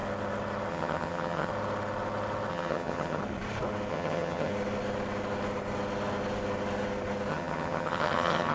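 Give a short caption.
Ferrari GTC4Lusso V12 with a Capristo aftermarket exhaust droning steadily at highway cruising speed, over tyre and road noise. Its note dips or steps briefly several times.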